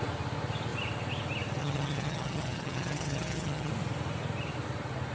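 Steady low diesel rumble of a standing passenger train idling, with a few short high bird chirps over it.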